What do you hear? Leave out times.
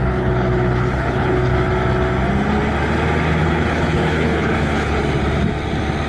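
Kubota M6040SU tractor's diesel engine running under load as it drives a rotary tiller through a muddy rice paddy; its note wavers up and down with the load.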